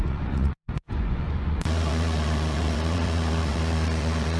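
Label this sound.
light aircraft engine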